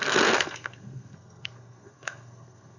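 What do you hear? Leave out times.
Clear plastic bag of dry gigli pasta crinkling.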